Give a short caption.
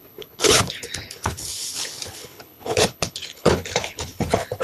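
Shipping packaging being handled and torn open while a box of comics is unpacked.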